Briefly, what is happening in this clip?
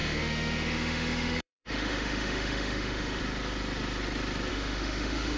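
Honda CRF250L single-cylinder dual-sport motorcycle engine running while ridden on the road, its pitch rising and falling with throttle and gear changes, under a steady rush of riding wind.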